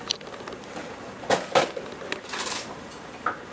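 Cardboard pasta box and the plastic tray inside it being handled: crinkling and rustling with scattered sharp clicks, the loudest two close together about a second in.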